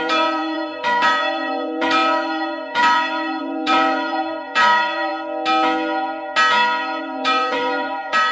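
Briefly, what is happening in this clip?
Church bells ringing.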